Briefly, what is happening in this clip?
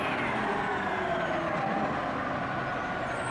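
Autocar ACX garbage truck with a DaDee Scorpion automated side-loader working.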